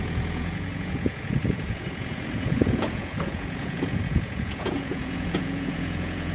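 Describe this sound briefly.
Backhoe's diesel engine running steadily.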